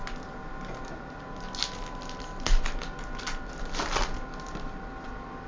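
Baseball trading cards and pack wrapper being handled: soft crinkling and the scattered clicks of cards sliding over one another. There are a few louder rustles about one and a half, two and a half and three and a half seconds in.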